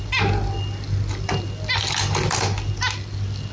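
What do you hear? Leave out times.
Lovebird making soft, short chirps, squeaks and clicks.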